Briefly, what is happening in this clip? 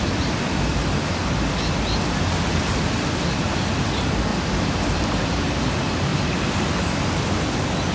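Steady harbourside ambience: a low rumble of water and ferry engines, with wind on the microphone and a few faint high chirps.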